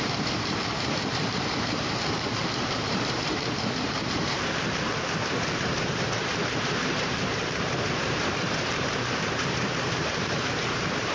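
Steady noise of a steam paddle steamer under way: the side paddle wheel churning the river, together with the boat's running machinery. The sound is even throughout, with slightly less hiss from about four and a half seconds in.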